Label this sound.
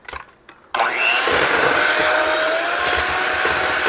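hand mixer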